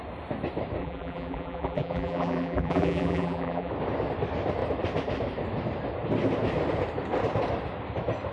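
Three-phase electric multiple-unit local train running through a station yard, its wheels clattering over rail joints and points, heard from the coach's open doorway.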